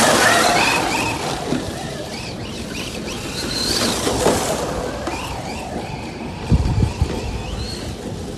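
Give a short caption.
Traxxas Rally electric RC car driving over a lawn covered in dry leaves: a high motor whine with the rush of its tyres through the leaves, swelling louder several times as the car passes near.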